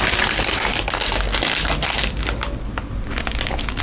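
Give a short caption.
Plastic wrapper of a Magnum ice cream bar crinkling and tearing as it is pulled open by hand. It comes in irregular bursts.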